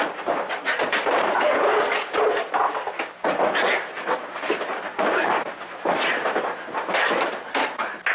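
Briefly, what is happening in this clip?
Fistfight in an old film soundtrack.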